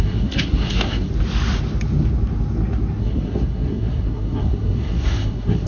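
Fishing boat's engine running steadily with a low, even hum, with a few light clicks over it.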